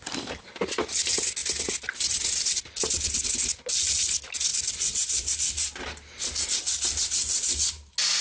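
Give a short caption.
A stiff brush scrubbing the wet, rusty iron head of an old hammer, a fast rasping in quick strokes with short pauses.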